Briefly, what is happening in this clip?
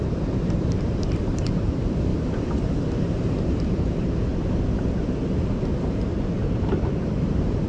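Wind buffeting the microphone, a steady low rumble.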